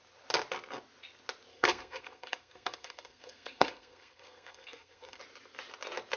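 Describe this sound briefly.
A knife blade sawing and slicing through the upper of a Nike LeBron high-top sneaker: repeated scraping cutting strokes mixed with many sharp clicks and ticks.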